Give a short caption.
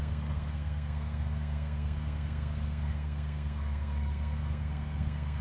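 Steady low mechanical hum, unchanging throughout, with no other distinct sounds.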